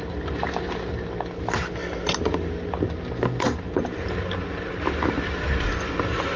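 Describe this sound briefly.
Heavy wind-driven rain pelting a window pane, with scattered sharp taps of drops striking the glass over a steady low rush of wind.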